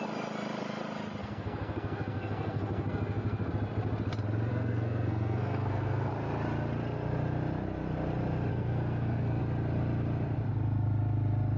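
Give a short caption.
Side-by-side utility vehicle's engine running steadily under load as it climbs a steep dirt slope, its pitch shifting up and down as it goes.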